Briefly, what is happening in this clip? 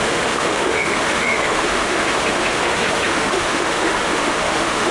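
Shallow stream running and babbling over stones, steady.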